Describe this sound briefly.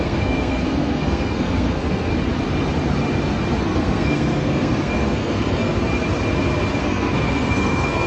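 Electric passenger train running: a loud, steady rumble with a high whine over it, and lower tones that slowly rise and fall in pitch as the train's speed changes.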